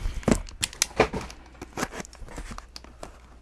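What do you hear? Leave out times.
Small cardboard boxes and packing material rustling and crinkling as they are handled, with irregular sharp crackles and some tearing.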